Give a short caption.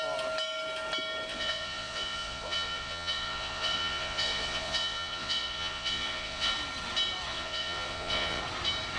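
Norfolk & Western No. 611, a Class J 4-8-4 steam locomotive, working past at low speed with steam hissing and a steady high ringing tone.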